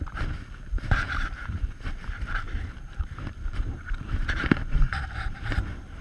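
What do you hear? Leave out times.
Walking through snow-covered brush: irregular crunching footsteps and branches scraping and brushing against jacket and fishing rods, close to the body-mounted microphone, over a low rumble of wind and handling noise.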